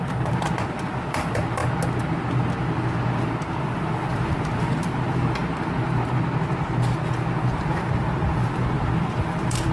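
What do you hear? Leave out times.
Small scattered clicks and taps of a screwdriver and screws against a laptop's plastic bottom case as screws are driven back in, a few louder single clicks among them, over a steady low hum.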